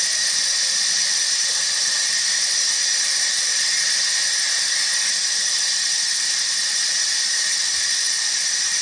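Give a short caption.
Electric pressure cooker venting steam through its release valve in a quick pressure release after the cooking cycle.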